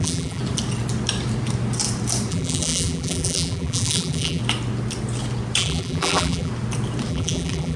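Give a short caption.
Close-up eating sounds.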